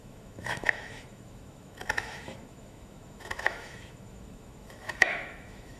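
Kitchen knife cutting a slab of raw potato into strips, each stroke a short crunching slice ending in a sharp tap of the blade on the wooden chopping board. Four cuts, about a second and a half apart.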